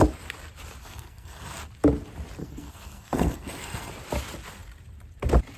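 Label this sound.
branches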